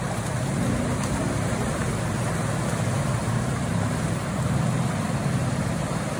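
A motorcycle engine running low and steady, with the rush of a shallow, rocky river behind it.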